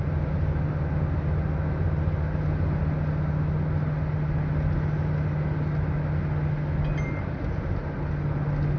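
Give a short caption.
Car driving at highway speed, heard from inside the cabin.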